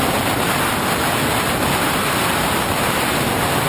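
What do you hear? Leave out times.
Wind noise rushing over the microphone of a moving vehicle driving along a road.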